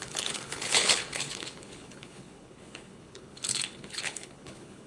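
Clear plastic parts bag crinkling as it is handled and opened. The rustling is loudest in the first second and a half, then two short crinkles come a little under four seconds in.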